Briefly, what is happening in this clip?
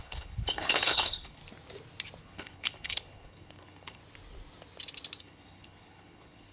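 Metal clicking and rattling of a Honda Dash four-stroke engine's exposed cam chain and spring-loaded tensioner as the chain is pushed by hand to test the tensioner spring and the chain's play.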